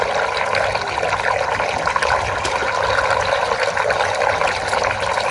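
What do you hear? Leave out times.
Water draining through a hole in a large whirlpool vortex: a steady rushing, splashing swirl.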